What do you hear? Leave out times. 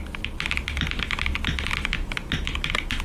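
Fast, continuous typing on an Akko ACR Pro 75 mechanical keyboard fitted with Tescee Ice Candy switches lubed with Krytox 205g0 and 105, Akko ASA-profile keycaps and lubed, tuned stabilizers. A dense run of keystrokes, broken by a few brief pauses.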